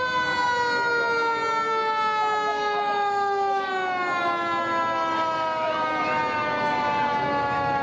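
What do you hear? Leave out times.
A fire engine's mechanical siren winding down: one long tone with many overtones, falling slowly and evenly in pitch.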